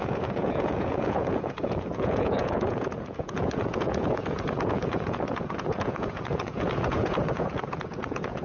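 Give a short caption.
A horse's hooves beating rapidly and continuously on a dirt road as it runs at speed under a rider, heard over a steady rushing noise.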